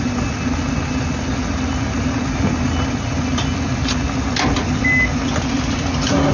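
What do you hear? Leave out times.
Steady low hum in the kitchen while a covered pot of stew simmers on the stove.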